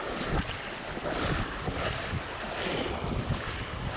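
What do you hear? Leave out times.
Wind buffeting the microphone.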